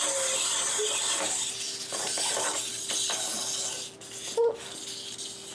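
Clockwork spring motor of a wind-up toy dog running as the toy waddles along, until it winds down and stops about four seconds in. A brief knock follows about four and a half seconds in.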